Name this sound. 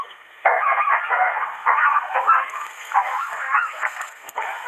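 dog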